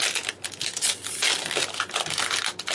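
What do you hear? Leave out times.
Foil Yu-Gi-Oh! booster pack wrapper crinkling and crackling as it is handled and opened.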